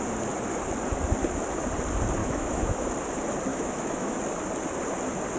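Fast-flowing stream, swollen by heavy rain, rushing over rocks: a steady, even hiss.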